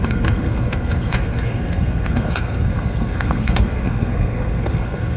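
Oak logs burning in the open firebox of an offset barbecue smoker, crackling with irregular sharp pops, the sharpest about a second in.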